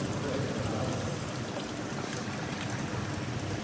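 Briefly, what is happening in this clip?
Water running steadily into an indoor koi pond.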